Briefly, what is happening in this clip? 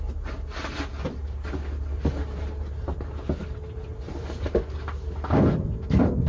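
Cardboard boxes being handled and shifted, with scraping and rustling and several sharp thumps of heavy bound books and magazines being set down.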